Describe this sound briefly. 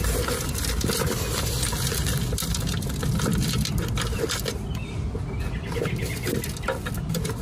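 Hands stirring and scooping a gritty potting mix of compost and small stones in a plastic pot: a steady rustling and scraping with many small clicks.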